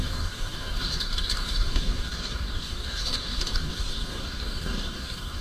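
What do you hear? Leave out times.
Bajaj Pulsar RS200's single-cylinder engine running at low speed, with rattling and clatter as the motorcycle moves over a rough, stony track.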